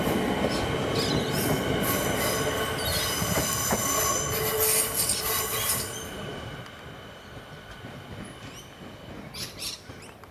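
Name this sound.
train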